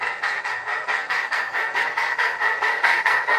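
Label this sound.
model locomotive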